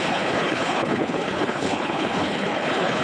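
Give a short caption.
Boeing 777-300ER's twin GE90-115B turbofans running at taxi power: a steady jet rumble with a faint, even whine on top.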